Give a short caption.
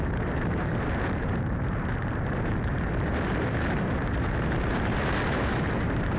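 Loud, steady rush of air buffeting the onboard camera's microphone as the RC glider flies, with the hiss swelling and easing several times.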